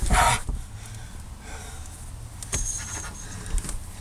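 A sharp breath of effort about half a second in, then faint clicks and a brief thin squeak as a stiff camper-van side window latch is pushed and strained at without giving way.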